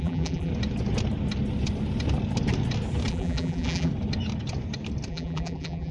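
Car driving on a wet road, heard from inside the cabin: a steady low engine and tyre rumble, with irregular light clicks over it several times a second.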